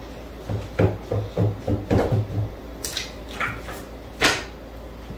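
A butter knife scraping soft butter onto a piece of bread, in short strokes, with a few light knocks and clicks at the counter.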